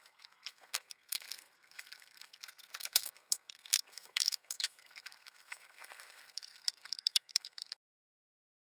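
Metal tangs on a Rover P6 seat frame being prised open with a screwdriver: a busy run of small clicks, scrapes and rattles of the tool against the metal. The sound cuts off abruptly about seven and a half seconds in.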